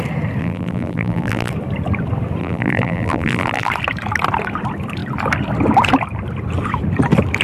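Seawater splashing and dripping off a gill net as it is hauled up by hand in shallow water, in irregular bursts, over a steady low rumble of wind on the microphone.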